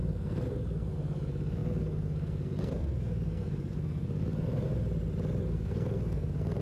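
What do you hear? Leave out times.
Royal Enfield Continental GT 650's 648 cc parallel-twin engine running loudly.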